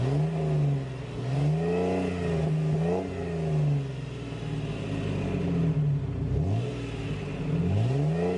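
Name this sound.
car engine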